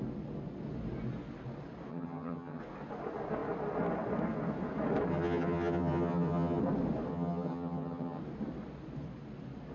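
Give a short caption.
Thunder from a nearby lightning storm.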